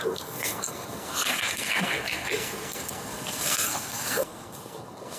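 Tent fabric and mesh rustling and being handled as the tent door is opened, with scattered clicks and scrapes; near the end comes a louder sweep that rises in pitch, like a tent zip being pulled.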